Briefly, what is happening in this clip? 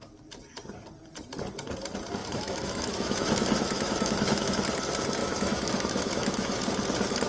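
Baby Lock Visionary embroidery machine stitching small dots of a design.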